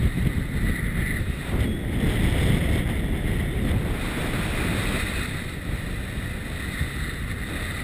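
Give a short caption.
Airflow of paragliding flight buffeting the microphone: a steady low rumble of wind that swells and eases in gusts.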